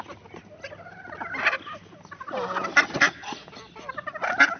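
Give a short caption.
Mixed flock of chickens, ducks and guinea fowl calling as they feed, many short sharp calls overlapping, with a rapid chattering call late on.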